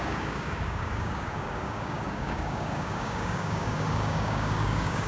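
Road traffic on a main road: a steady hum of cars and scooters going by, swelling as one vehicle passes close near the end.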